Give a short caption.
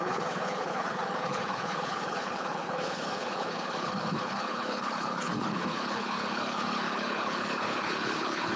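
Motorcycle engine running as the bike rides away and fades.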